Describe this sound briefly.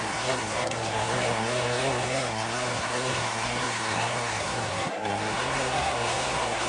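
New West 707 two-stroke chainsaw running at high revs while ripping a log lengthwise, its engine pitch wavering up and down as the chain bites and frees in the cut. There are three momentary breaks in the sound.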